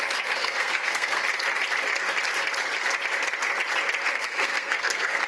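Audience applauding steadily: many people clapping at once, dense and even.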